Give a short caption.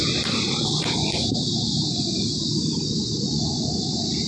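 Steady high hiss over a low rumble.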